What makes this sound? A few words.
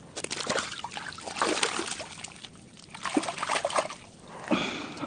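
water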